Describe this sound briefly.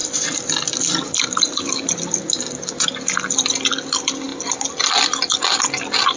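Two people chewing and crunching crispy batter-fried chicken wings close to the microphone: dense, irregular crackling crunches. A faint steady hum runs underneath.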